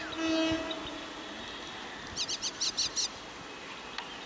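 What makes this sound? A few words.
train horn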